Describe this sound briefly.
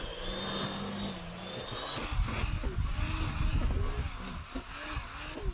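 Corded electric string trimmer with a homemade nut-clamped head and thick nylon line running and cutting grass, its motor whine rising and dipping in pitch as the line bites into the grass.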